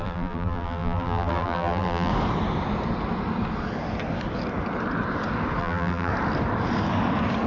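Steady wind and road rush on a camera worn by a cyclist riding along a street, swelling twice as cars pass. Near the end comes a short squeak that falls in pitch.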